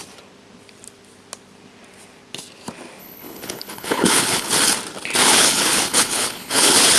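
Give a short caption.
Paper wrapping being handled and torn open by hand.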